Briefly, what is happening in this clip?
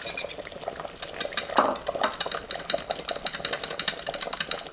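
Wire whisk stirring a butter-and-flour roux into thin stew in a stainless steel Instant Pot inner pot, its wires clicking quickly against the metal.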